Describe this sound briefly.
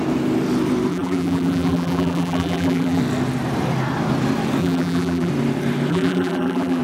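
Pro stock race cars' V8 engines running at a steady pace as the pack circles the oval, several engine notes overlapping with no big revving up or down.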